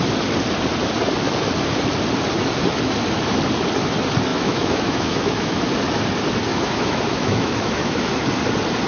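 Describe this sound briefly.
Muddy rainwater runoff rushing and cascading down a rocky gully, a steady, loud rush of water.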